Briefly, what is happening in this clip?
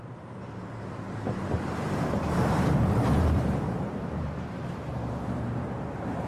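Fast traffic on a trunk road: vehicles passing at speed with a rush of tyre and engine noise.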